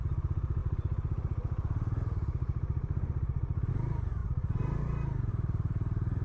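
Bajaj Dominar 400's single-cylinder engine running steadily as the motorcycle is ridden, with an even train of exhaust pulses.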